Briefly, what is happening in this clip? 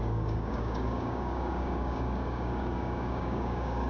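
Koehring 440 dragline's engine running steadily and loud under load through a dig cycle, heard from inside the operator's cab.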